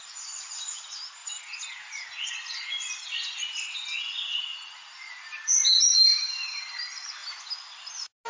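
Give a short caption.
Small birds chirping and singing in short trills and twitters.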